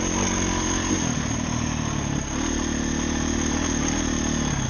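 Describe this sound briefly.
Dirt bike engine running under way on a trail, the revs rising and falling with the throttle.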